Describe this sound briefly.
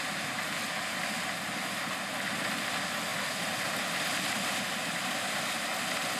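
A Gleaner S77 combine running steadily as it harvests corn, its engine and threshing works making a constant drone.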